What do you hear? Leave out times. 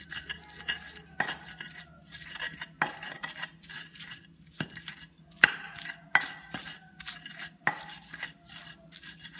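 Stone pestle crushing and grinding chillies and shallots in a stone mortar (ulekan and cobek): a quick, irregular run of stone-on-stone knocks and scrapes that keeps going without a break.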